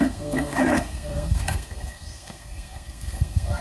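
Short, indistinct vocal sounds from people, with no clear words, over a steady low rumble.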